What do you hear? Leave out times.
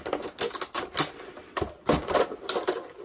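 Kitchen shears snipping through the stiff edge of a clear plastic clamshell package: an irregular run of sharp clicks and crackles.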